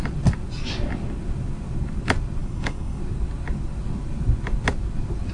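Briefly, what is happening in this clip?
Steady low rumble of engine-room machinery, broken by a few sharp metallic clicks and clinks of hand tools on the compressor.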